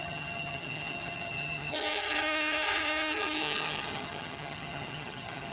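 Passenger train rolling along the rails with a steady low rumble and a thin high whine. About two seconds in, a diesel locomotive's horn sounds one chord-like blast lasting about a second and a half.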